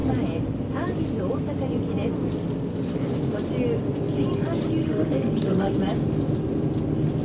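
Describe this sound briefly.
Coach bus heard from inside the passenger cabin while driving: a steady engine drone mixed with road noise. Faint, indistinct voices sit underneath.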